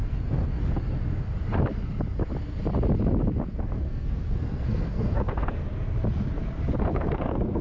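Wind buffeting the microphone of a mountain-bike ride, with a clatter of short knocks and rattles from the bike rolling over rough trail, busiest around one and a half seconds in and again in the second half.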